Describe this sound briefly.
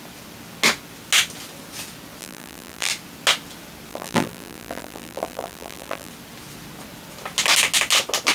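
Plastic bottle holding a glue-and-liquid-detergent slime mix being shaken by hand: scattered sharp knocks and clicks, with a few short bursts of rapid shaking clatter.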